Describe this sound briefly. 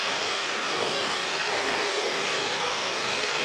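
Steady cabin noise of a small training helicopter in cruise flight: engine, rotor and airflow blended into an even, unchanging hiss.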